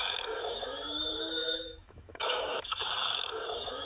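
A robot piggy bank toy's small built-in speaker playing a tinny, distorted recorded sound, in two stretches with a short break about two seconds in.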